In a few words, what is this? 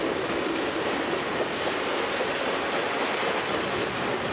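train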